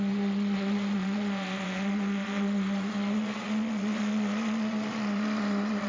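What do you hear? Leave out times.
Turbocharged diesel pickup engine held at full throttle while dragging a pulling sled, with a steady high turbocharger whistle over the engine.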